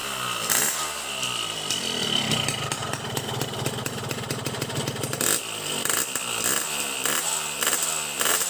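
Cold two-stroke motorcycle engine revved through a Boban C33 aftermarket muffler: a few rising and falling revs at first, a steadier stretch in the middle, then quick throttle blips about twice a second through the last five seconds.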